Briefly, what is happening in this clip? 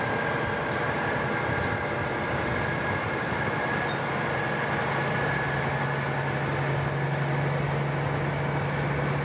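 KiHa 40 diesel railcar running along the line: steady diesel engine drone over wheel and rail noise.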